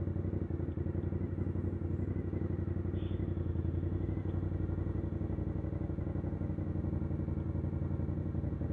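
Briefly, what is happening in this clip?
Motorbike engine running steadily at low revs, its exhaust pulsing evenly as the bike creeps along in slow traffic.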